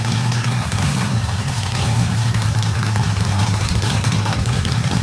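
Rock buggy engine idling steadily, with no revving.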